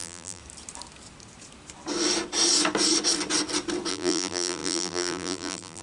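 Scratch-off lottery ticket being scratched: quick, rapid rubbing strokes start about two seconds in and stop shortly before the end.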